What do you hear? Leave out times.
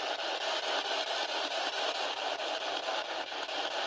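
P-SB11 spirit box sweeping through radio stations, giving out a steady hiss of static with a fast, even flicker as it steps from frequency to frequency.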